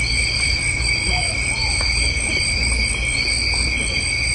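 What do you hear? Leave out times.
Insects calling in chorus: a steady high-pitched trill.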